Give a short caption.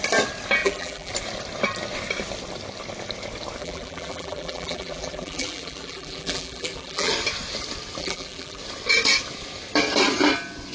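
Steel ladle clinking and scraping against a steel cooking pot as a curry is stirred, over the steady low hiss of the simmering pot.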